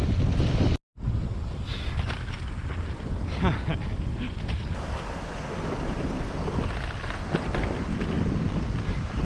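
Wind rushing over the microphone of a camera on a moving bicycle, a steady rumbling noise that cuts out abruptly about half a second in and picks up again straight after.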